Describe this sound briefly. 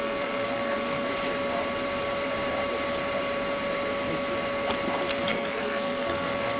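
Steady cabin noise of a moving police patrol car.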